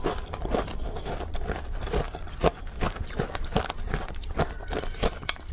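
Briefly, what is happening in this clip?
Close-miked crunching and chewing of powdery ice coated in matcha powder.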